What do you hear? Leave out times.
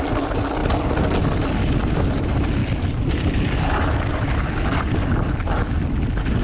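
Wind rushing over the microphone while a mountain bike rolls fast down a loose dirt and gravel track, with steady tyre noise and a few light rattles.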